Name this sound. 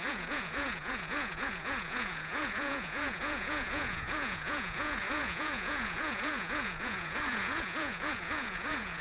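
nitro RC engine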